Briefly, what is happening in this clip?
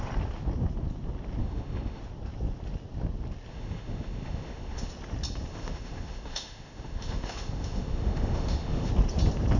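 A mountain bike ridden fast down a dirt trail, heard from the rider's own camera: a steady rumble of wind and tyres on dirt with the bike clattering and rattling over bumps.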